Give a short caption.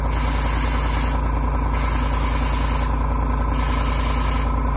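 An electric motor starts up and runs with a steady hum.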